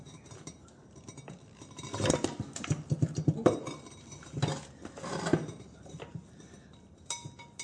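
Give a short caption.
Metal clinks and clanks as a heavy Jaguar brake upright carrying a Brembo caliper and rotor is handled and fitted up against the truck's front suspension.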